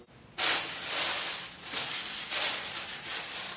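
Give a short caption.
Clear plastic packaging crinkling and rustling in a run of hissy bursts as sausages are handled and cut from the bag.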